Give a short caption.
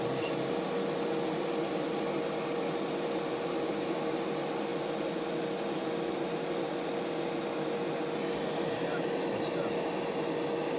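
A ventilation fan running steadily with a constant hum, joined by a few faint ticks.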